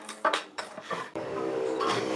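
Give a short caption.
A few sharp knocks and handling noises on a wooden board.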